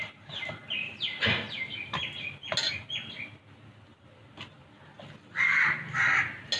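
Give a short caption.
Crows cawing over and over.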